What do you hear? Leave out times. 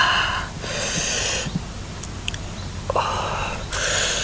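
A person's breathing heard close up.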